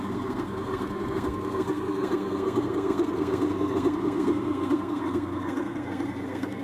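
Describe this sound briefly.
Large-scale garden model train running across a metal truss bridge: a steady rumble of wheels on track that gradually fades as the train moves away, over a steady low hum.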